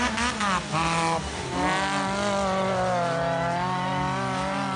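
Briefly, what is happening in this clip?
Off-road 4x4 race car engines revving hard.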